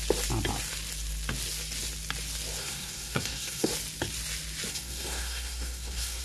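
Minced lamb with onion sizzling in a pot while a spoon stirs it, the spoon scraping and knocking against the pot every second or so.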